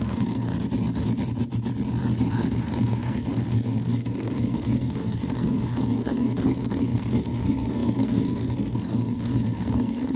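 Pestle grinding mustard seed in a mortar: a steady, rhythmic rumbling grind at about two strokes a second as the seeds are crushed toward a cracked powder.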